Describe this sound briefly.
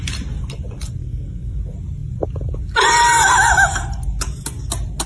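A steady low rumble.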